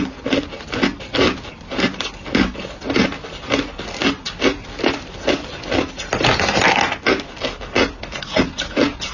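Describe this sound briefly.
Hard ice being bitten and chewed.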